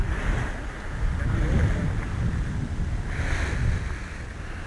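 Wind buffeting the camera microphone: a rough, gusty rumble that swells and eases.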